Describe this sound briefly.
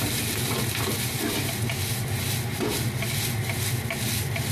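Fried rice sizzling in a frying pan while it is stirred and tossed with a wooden spatula, with scattered scrapes and knocks of spatula and pan.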